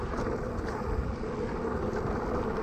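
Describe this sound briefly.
Riding noise from a Cannondale Moterra 2 electric mountain bike.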